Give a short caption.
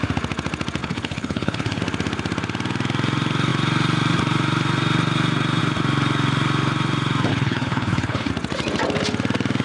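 Small mini loader's engine running steadily.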